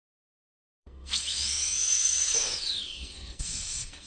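High-speed dental drill whining up to a high, steady pitch, holding for about a second, then winding down, with air hiss throughout. Two short hissing bursts follow near the end.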